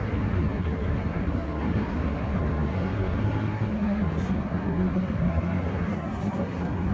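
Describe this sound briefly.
Steady low drone of a 1960s Woolwich ferry's Mirrlees National diesel engines as the ferry manoeuvres in towards the pier, with a constant hum over a deep rumble.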